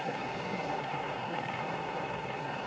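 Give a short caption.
Ascaso Dream Up espresso machine's vibratory pump running steadily while an espresso shot pours, a constant tone with many overtones.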